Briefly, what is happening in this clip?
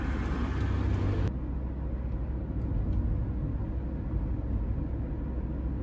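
A car on the move.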